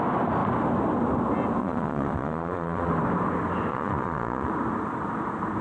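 Road traffic going by: a steady rush of vehicle noise, loudest at the start and slowly fading away.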